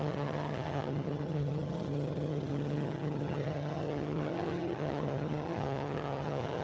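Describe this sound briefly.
Rock bouncer buggy engines revving hard over and over, the pitch swinging up and down as the drivers work the throttle to claw up a slick, muddy hill climb.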